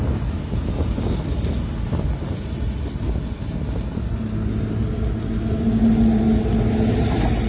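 Wind rush and road rumble in the open cockpit of a Mercedes-Benz SLK 350 roadster cruising roof-down at about 100 km/h. About halfway through, a steady low engine hum from its V6 rises above the wind.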